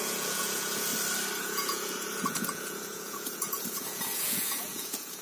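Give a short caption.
Small livestock bells on a grazing flock clink irregularly now and then.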